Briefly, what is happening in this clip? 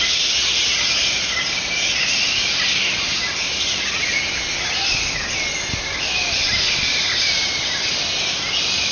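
Steady outdoor ambience: a constant high hiss with small birds chirping in the background.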